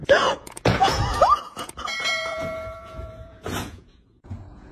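A bell-like notification chime of several steady tones rings for about a second and a half, starting about two seconds in and ending in a click. Before it come short rising cries and knocks, which are the loudest part.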